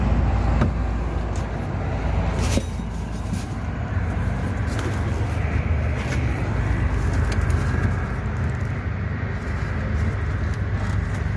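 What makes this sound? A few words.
motor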